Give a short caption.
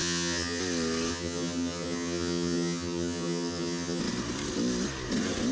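Yamaha dirt bike engine being ridden hard along a trail, its pitch repeatedly rising and falling as the throttle opens and closes through the corners.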